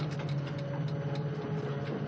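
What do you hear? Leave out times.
A steady, low mechanical drone with many irregular clicks and rattles over it, like a machine or engine running.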